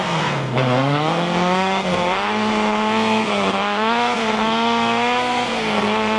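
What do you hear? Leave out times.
Rally car engine revving hard on and off the throttle.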